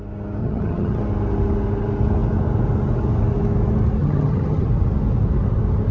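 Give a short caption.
McLaren 570S twin-turbo V8 with sport exhaust, heard from on board while driving, running steadily under light throttle.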